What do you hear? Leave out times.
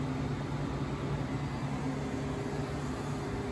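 GMTK Accuracer HR1200 turn-mill running with its chuck spinning and coolant spraying: a steady hum with a few low tones under an even hiss.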